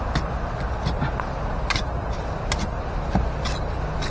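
Irregular soft clicks and crackles of hands pulling at a tree root and scraping dry soil out of a hole, over a steady low rumble.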